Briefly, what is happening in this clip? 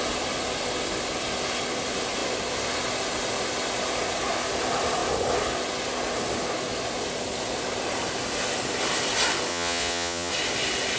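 Canister-style high-velocity dog grooming dryer blowing steadily, its airstream hissing over a Great Pyrenees's thick coat with a constant hum.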